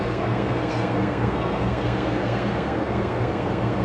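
Steady low hum with an even hiss, a room's background noise of the kind a fan or air conditioner makes, with one faint tick about a second in.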